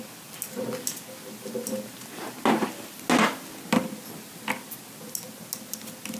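Light plastic clicks and taps from toy wrestling figures, a toy ring and a toy championship belt being handled, with two sharper knocks about two and a half and three and a half seconds in.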